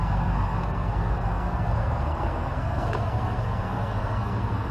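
Steady low rumble of street traffic, with a single faint click about three seconds in.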